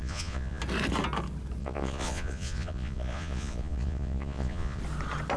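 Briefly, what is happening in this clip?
Scattered knocks, clicks and rattles of gear being handled on a fiberglass boat deck, over a steady low rumble.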